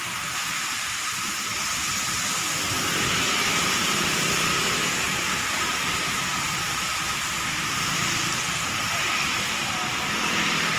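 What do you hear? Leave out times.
Steady road traffic on a wet highway: cars, motorcycles, trucks and buses passing with tyre hiss and engine rumble.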